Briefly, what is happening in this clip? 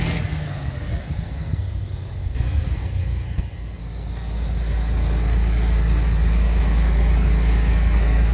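Tractor engine sound running steadily with a deep, even hum.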